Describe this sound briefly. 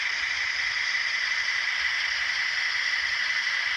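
H0-scale model train, led by a Viessmann Unimog rail vehicle, running along the layout track with its wagons: a steady, even whirring hiss that grows slightly louder as it goes.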